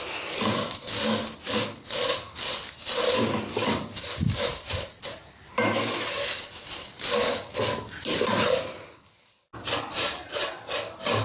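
A spatula stirring and tossing thin vermicelli as it fries in ghee in a pan: repeated dry scraping, rustling strokes, about two or three a second, breaking off briefly about eight and a half seconds in.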